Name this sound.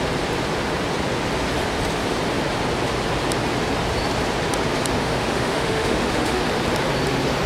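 background noise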